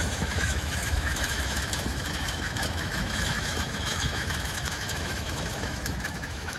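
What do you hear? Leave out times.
Zwartbles sheep eating feed from a trough: faint, irregular crunching clicks over a low rumble of wind on the microphone.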